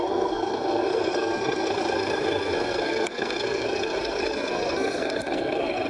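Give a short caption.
Radio-controlled 6x6 crawler truck driving: a steady drivetrain and tyre rumble with a high electric motor and gear whine that wavers slightly in pitch.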